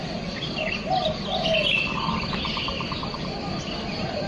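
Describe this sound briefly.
Many small birds chirping and twittering together: quick high chirps over lower, repeated calls.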